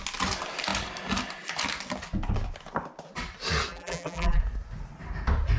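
Camping gear being handled on a wooden table: rustling snack wrappers and packets and light clinks of a backpacking pot and stove, with dull low thumps and rumbling in the second half.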